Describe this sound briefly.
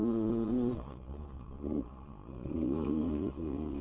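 Dirt bike engine revving.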